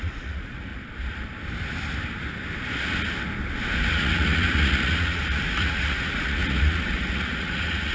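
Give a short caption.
Skis hissing and scraping over tracked, packed snow on a downhill run, with wind rumbling on the microphone.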